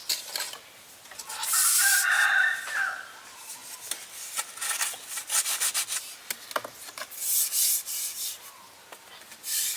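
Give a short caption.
Hand work in dry soil: scraping and scooping dirt, with knocks and rubbing as bamboo pipes are handled and fitted.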